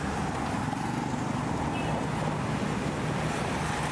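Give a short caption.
Street ambience of steady road traffic with people's voices mixed in.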